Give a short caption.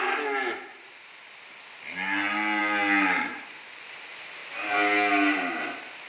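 Cattle mooing.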